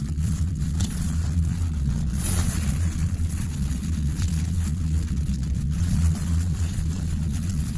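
Thin plastic gloves crinkling and small scissor snips as fat and muscle are trimmed from a cow eye, over a steady low hum.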